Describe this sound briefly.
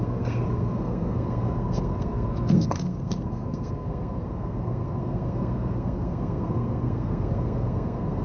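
Steady drone of a fishing boat's onboard machinery.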